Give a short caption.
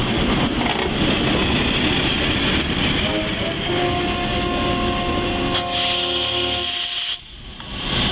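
Steam locomotive No. 4936, a GWR Hall class 4-6-0, standing in steam with a loud, steady hiss.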